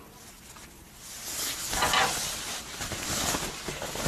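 Thin fabric of a party photo backdrop rustling as it is unfolded and shaken out, with a louder rustle about two seconds in.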